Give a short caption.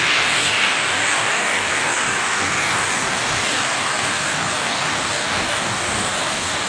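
Outdoor riverside ambience.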